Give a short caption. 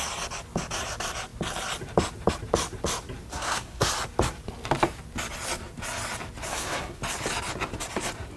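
Felt-tip marker writing on a paper flip-chart pad: a quiet run of short, quick scratching strokes with brief pauses between words.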